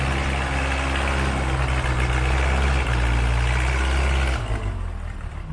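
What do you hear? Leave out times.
Case 580C backhoe-loader's engine running under load as the machine works back and forth, pushing dirt with its front loader bucket.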